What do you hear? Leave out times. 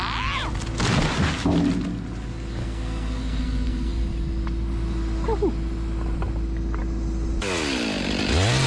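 Excavator engine running steadily.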